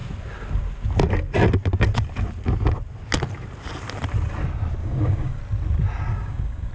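Eos 150 paramotor engine idling, a steady low rumble, with several sharp knocks and clatters between about a half and three seconds in.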